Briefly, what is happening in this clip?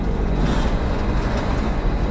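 Cabin noise of a MAZ diesel city bus under way: a steady engine rumble and road noise.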